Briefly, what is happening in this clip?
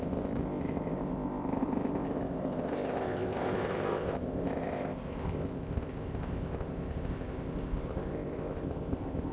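Harley-Davidson V-twin motorcycle engine running under way, heard from the rider's seat, its pitch rising and falling as the rider accelerates and eases off.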